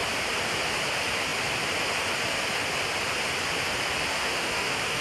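A rocky river rushing over boulders, a steady unbroken hiss of running water.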